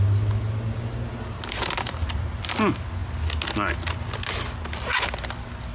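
A snack pouch of jerky and trail mix handled and torn open by hand: a few short crinkles, with the loudest, sharpest one about five seconds in.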